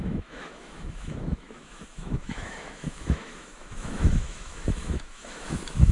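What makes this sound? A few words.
skis in snow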